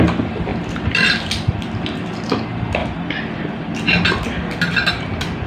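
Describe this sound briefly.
A metal spoon clinking against dishes, with scattered taps and cracks of balut eggshells being peeled by hand.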